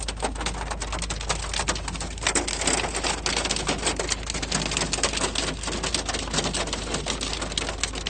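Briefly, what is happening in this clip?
Hailstones hitting a car's roof and windscreen, heard from inside the car.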